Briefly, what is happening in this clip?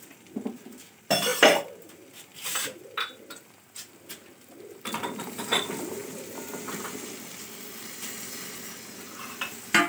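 A spatula stirring chickpeas and potatoes in masala gravy in a metal wok (kadhai).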